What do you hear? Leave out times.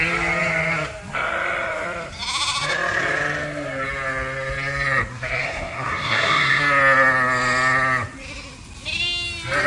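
A barnful of Dorset sheep, ewes and lambs, bleating: many wavering calls overlapping one after another with hardly a pause.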